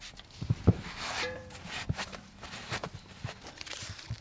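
Handling noise of hands at work: scattered clicks and knocks, two heavier thumps just under a second in, and a short spray from a hand trigger spray bottle about a second in as a brake disc is wiped down with a rag.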